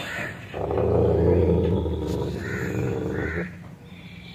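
Dog growling low and steadily for about three seconds, starting near the beginning and stopping abruptly; a sign of aggression guarding food.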